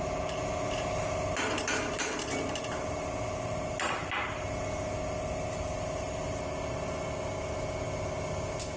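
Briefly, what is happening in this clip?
Metal clinks and taps of a spanner on the bolts and pipe connections of a shell-and-tube refrigeration condenser being dismantled. They come in scattered knocks.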